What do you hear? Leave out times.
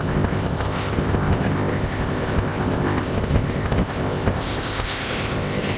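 Steady rushing wind buffeting a helmet-mounted GoPro's microphone while skiing downhill.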